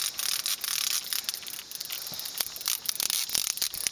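Fishing reel being cranked against the pull of a hooked striped bass: a rapid, uneven run of small clicks over a hiss, thickening about halfway through.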